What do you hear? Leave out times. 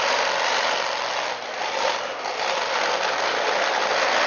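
Two-wheel-drive tractor-pulling truck's big exposed engine idling loudly and steadily.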